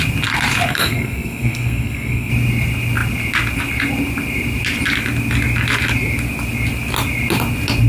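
Feral cat eating from a bowl, faint crunching and chewing with scattered small clicks, a sharper one about a second in and two more near the end.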